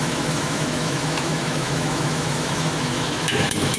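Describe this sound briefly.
Chicken pieces deep-frying in hot oil in a wok: a steady sizzle throughout.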